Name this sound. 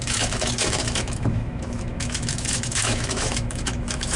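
card pack wrapper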